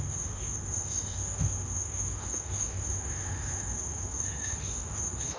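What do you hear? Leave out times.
Insects trilling in one steady high-pitched drone over a low outdoor rumble.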